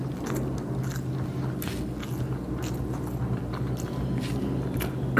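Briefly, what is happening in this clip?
Close-up chewing, smacking and small clicks of people eating rice and curries by hand, over a steady low hum.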